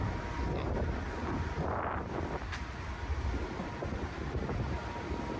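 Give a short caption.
Steady low rumble of a car ferry under way, heard on its open car deck.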